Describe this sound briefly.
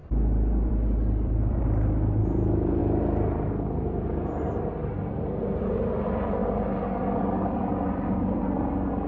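Helicopter flying overhead.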